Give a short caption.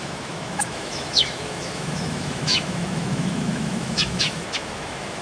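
Young long-eared owls giving their high, squeaky begging call.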